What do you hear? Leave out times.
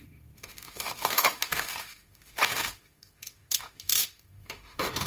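Plastic bubble mailer being slit with a box cutter and pulled open: crinkling and tearing of the plastic in short bursts.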